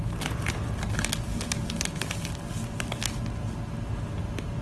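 Small clear plastic zip-lock bag of glitter crinkling faintly as fingers handle and squeeze it open, a run of small crackles over the first three seconds, then quieter.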